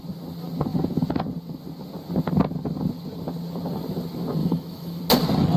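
Tavurvur volcano's eruption shockwave arriving as a sudden loud boom about five seconds in, over the steady hum of a boat's motor and wind on the microphone.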